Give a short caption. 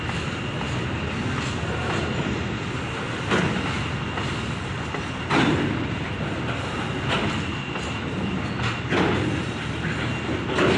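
Freight wagons rolling past on the rails.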